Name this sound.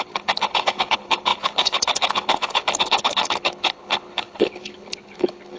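ratchet wrench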